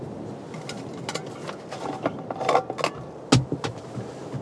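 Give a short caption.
A steel thermos flask and its cup being handled.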